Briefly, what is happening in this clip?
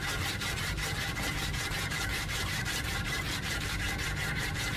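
Sandpaper rubbed back and forth by hand over a stainless steel rod clamped in a vise, in fast scratchy strokes, smoothing the filed barbs of a fishing-slingshot arrow point.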